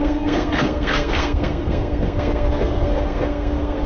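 Electric local train (EMU) running along the track, heard from its open coach door: a steady rumble and hum, with wheels clattering over rail joints about half a second to one and a half seconds in.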